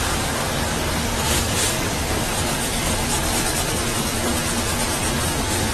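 Pencil shading on paper: faint, quick back-and-forth strokes of graphite scratching across the sheet as an area is filled in.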